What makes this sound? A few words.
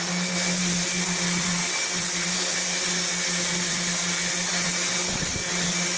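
orbital sander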